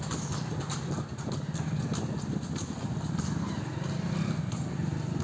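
A motorcycle engine running steadily at low speed, with scattered light clicks and knocks over it.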